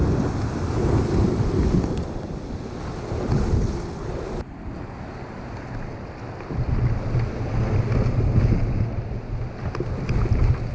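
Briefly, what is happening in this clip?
Rushing whitewater of a river rapid churning around a kayak, with gusts of wind buffeting the microphone.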